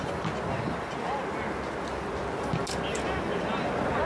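Open-air football pitch ambience with distant players' voices, and one sharp knock of a ball being kicked about three seconds in.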